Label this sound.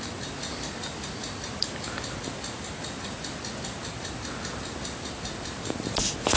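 clicks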